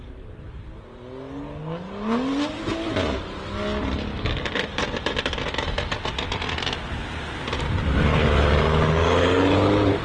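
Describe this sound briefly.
BMW M2 (F87 LCI) turbocharged straight-six through an Armytrix catless valved exhaust, revving and accelerating away in several rising pulls.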